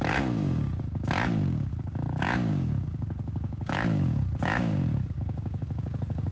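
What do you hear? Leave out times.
Pit bike engines running hard, their pitch rising and falling as they rev.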